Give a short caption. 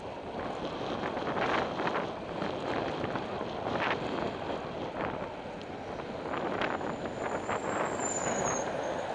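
Wind rushing over a bicycle-mounted camera's microphone while riding, mixed with road noise from traffic in the lane alongside. Short irregular surges and knocks run through it.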